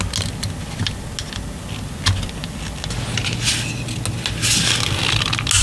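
Screwdriver prying apart the snap-fit seam of a plastic power bank case: scattered sharp plastic clicks and short scrapes as the shell is worked loose, with a louder click near the end.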